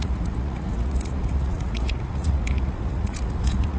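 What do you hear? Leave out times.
Cat licking a lickable treat from a squeeze pouch: quick, irregular wet clicks of its tongue and mouth. They sit over a steady low background rumble.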